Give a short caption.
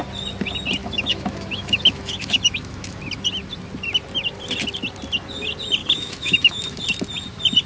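A group of newborn Pekin ducklings peeping on and on in quick, high chirps.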